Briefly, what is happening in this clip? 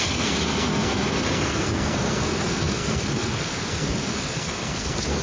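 Heavy rain pouring steadily during a thunderstorm, with thunder rumbling.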